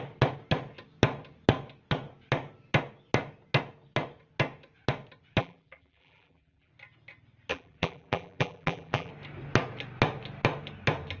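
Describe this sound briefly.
Hammer striking a punch on a steel tie rod end clamped in a bench vise.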